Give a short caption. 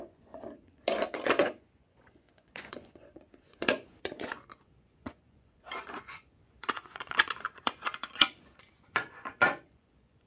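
Plastic craft containers and caps handled close to the microphone, with scattered clicks and snaps as lids open.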